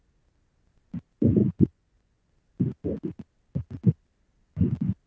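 Short bursts of indistinct, muffled speech over an online call, with dead silence between them.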